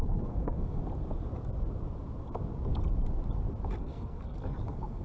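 Wind rumbling steadily on the microphone out on choppy sea water, with a few scattered faint ticks and splashes.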